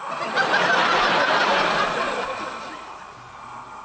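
Studio audience laughing, swelling about half a second in and then fading away.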